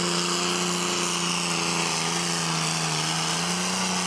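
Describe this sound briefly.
Modified John Deere pulling tractor's engine running flat out under heavy load as it drags a weight-transfer sled. The pitch holds high and steady.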